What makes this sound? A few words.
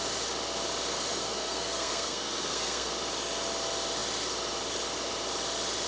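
belt sander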